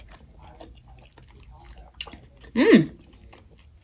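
Close-up chewing of a green-lipped mussel, with soft wet mouth clicks. About three quarters of the way through comes a short hum of enjoyment, falling in pitch.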